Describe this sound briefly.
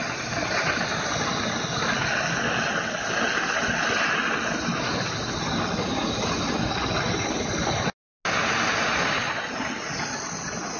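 Hand-held gas torch burning with a steady hiss as its flame heat-colours a polished titanium knife handle scale.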